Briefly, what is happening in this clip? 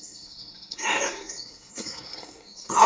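Heavy, rapid panting of an exhausted hiker climbing a steep slope, breath after breath.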